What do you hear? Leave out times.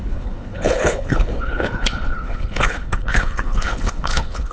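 Raw whole prawns handled and their shells cracked and pulled apart by fingers, close to the microphone: a steady run of wet clicks and crackles.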